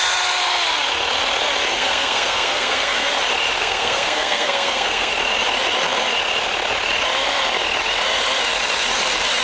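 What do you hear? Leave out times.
Small 6-inch chainsaw cutting into a tree trunk.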